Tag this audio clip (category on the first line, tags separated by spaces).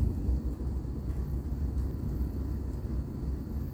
Sound effects > Natural elements and explosions
background thunder ambience overlay distant crickets rumble Phone-recording